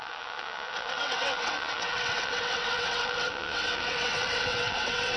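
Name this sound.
crowd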